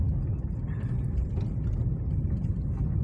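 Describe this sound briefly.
Car driving on a badly broken, cracked asphalt road, heard from inside the cabin: a steady low rumble of tyres and engine, with light knocks and rattles now and then from the rough surface.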